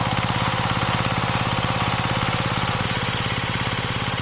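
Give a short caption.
Yanmar TC14 walking tractor's single-cylinder diesel engine running steadily while it works the soil.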